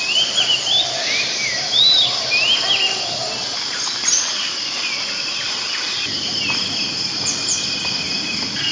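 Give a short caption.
Forest ambience: a steady high-pitched insect drone.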